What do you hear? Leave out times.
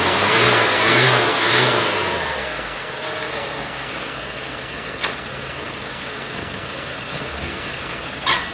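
A small van's engine is revved hard.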